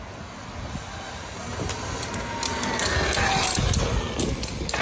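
Sur-Ron X electric dirt bike riding toward the camera: tyres rolling on pavement with a faint motor whine, getting louder as it nears, loudest about four seconds in.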